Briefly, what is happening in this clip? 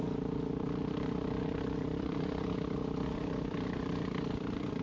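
ATV engine running steadily at cruising speed.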